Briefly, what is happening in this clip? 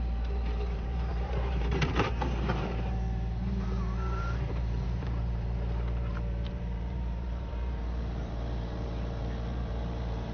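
Takeuchi TB325R mini excavator's diesel engine running steadily under load as the machine digs.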